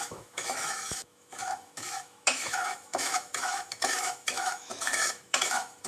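Wooden spatula stirring dry semolina in a non-stick kadhai, a gritty scraping in quick repeated strokes with a short pause about half a second in. The semolina is being dry-roasted with no oil, so there is no sizzle.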